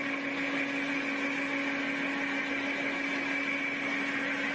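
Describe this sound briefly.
Vertical powder mixer running steadily as it blends powdered ginger and honey: a constant motor hum with a higher whine above it.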